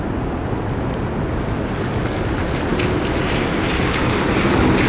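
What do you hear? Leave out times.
Steady city street noise. A vehicle passes on a wet, snowy street.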